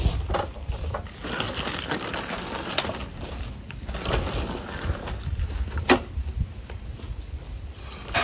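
Knocks and rustling as a walk-behind mower is handled and set back on its wheels, with one sharp knock about six seconds in. About eight seconds in, the Honda self-propelled mower's petrol engine is heard running, loud and steady with a hiss.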